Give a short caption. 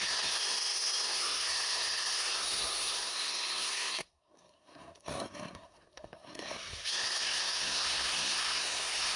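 Cordless drill spinning a wire wheel brush against a cast-alloy motorcycle wheel's tyre-bead seat, scouring off the rough corrosion that was letting air leak past the bead.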